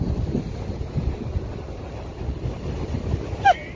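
Beach ambience: low, uneven rumble of wind buffeting a phone microphone over breaking surf. A short falling tone sounds near the end.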